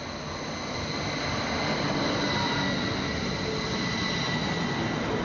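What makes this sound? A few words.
electric train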